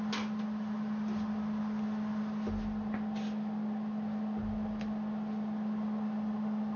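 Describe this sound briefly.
A steady low hum with scattered clanks and knocks as the steel bicycle frame is handled.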